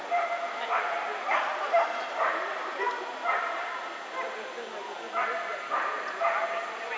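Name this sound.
dog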